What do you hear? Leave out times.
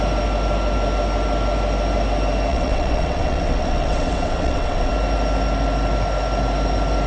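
EMD SD70ACE diesel-electric locomotive standing at high idle, its 16-cylinder two-stroke EMD 710 engine running steadily with a constant hum.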